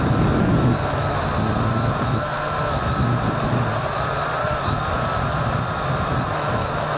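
Syma X8C quadcopter's motors and propellers whining in flight, heard from the onboard action camera. The pitch wavers up and down as the throttle changes, over a steady low rumble.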